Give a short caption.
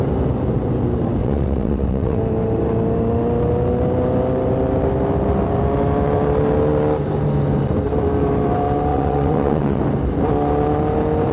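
Honda CBR1000RR's inline-four engine pulling under way. Its note climbs slowly through each gear and drops at each upshift, several times over.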